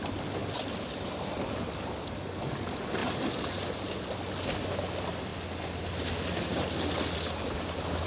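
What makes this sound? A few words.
surf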